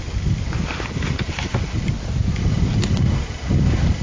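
Wind rumbling on the camera microphone, with a few faint scattered clicks.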